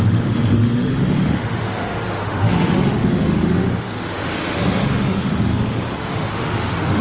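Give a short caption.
Diesel engines of heavy trucks running and driving by, with road traffic noise; the low engine note rises and falls several times as the trucks change speed.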